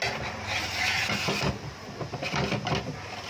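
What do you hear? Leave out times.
Table saw motor humming with the blade spinning, under a series of knocks and clatters as a wooden crosscut sled is set down and shifted on the plywood saw table.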